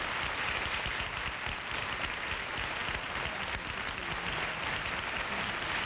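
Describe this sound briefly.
Studio audience applauding: dense, steady clapping that holds at one level throughout.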